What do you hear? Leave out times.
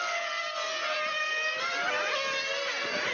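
Several 1/8-scale nitro on-road RC racing cars' small glow engines running at high revs together, their high-pitched whines rising and falling and crossing one another as the cars brake, accelerate and pass.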